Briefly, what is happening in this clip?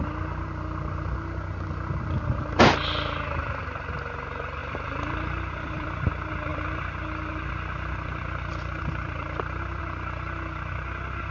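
Tractor engine running steadily under load as it pulls a plough between cotton rows.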